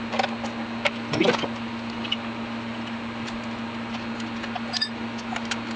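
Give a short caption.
Hands and tools working on a commercial oil burner's motor: scattered metal clicks and taps.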